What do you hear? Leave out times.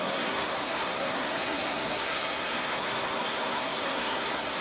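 Steady, loud mechanical noise of machinery running in a metal-fabrication workshop, with a few brief high whines.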